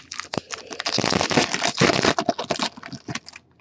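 A foil baseball card pack wrapper being torn open and crinkled by hand: a dense crackle of many small clicks, loudest in the middle and tailing off near the end.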